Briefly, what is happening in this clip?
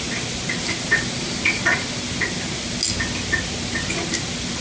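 Scattered faint clicks and ticks of metal tweezers picking up and setting down beetle elytra (wing cases) on a wooden board.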